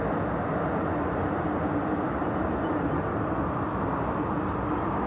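MTR Tsuen Wan line M-train, a Metro-Cammell electric multiple unit, running through an underground tunnel: a loud, steady rumble of wheels on rails and rushing air, with an even hum running through it.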